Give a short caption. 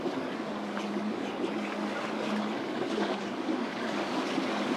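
Rough surf.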